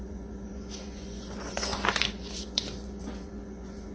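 A picture-book page being turned by hand: paper rustling and a light click about two seconds in, over a steady low electrical hum.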